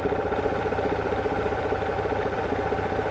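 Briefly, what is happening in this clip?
8mm film projector running.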